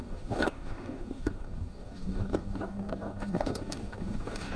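Scattered light clicks and knocks from a spinning rod and reel being worked while jigging, over a steady low hum.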